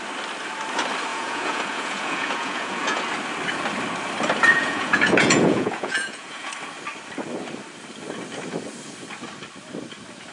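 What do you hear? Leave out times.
A steam-hauled goods train of wooden open wagons and a brake van rolling slowly past, its wheels clicking over rail joints and pointwork.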